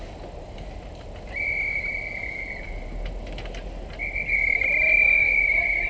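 Ice hockey referee's whistle blown twice to stop play: a short steady blast, then a longer one lasting about three seconds.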